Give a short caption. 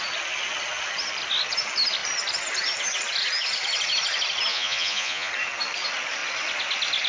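Outdoor animal chorus of overlapping chirps and rapid pulsed trills.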